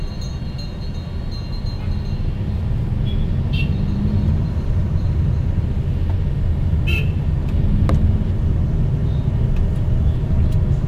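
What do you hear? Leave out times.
Engine and road noise heard from inside a moving vehicle.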